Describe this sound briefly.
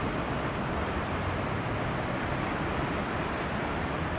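Steady loud outdoor noise of traffic or machinery, cutting in suddenly.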